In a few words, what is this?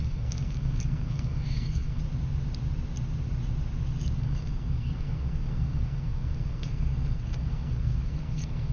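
resistor leads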